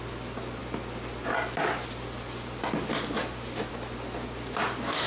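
Metal parts clinking and knocking as a VESA mount adapter plate is fitted against a display's metal mounting bracket: a few sharp clanks in three small groups, the loudest about two seconds in.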